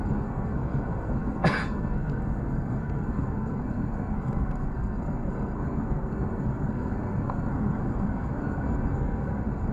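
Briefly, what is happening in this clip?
Steady road and engine noise of a car driving at speed, heard inside the cabin.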